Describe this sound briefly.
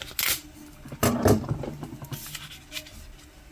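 Trading cards being handled and slid into plastic sleeves: scattered rustles and clicks.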